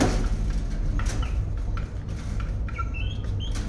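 Caged birds chirping in short high notes, several in quick succession near the end, with a few sharp clicks, the loudest just after the start.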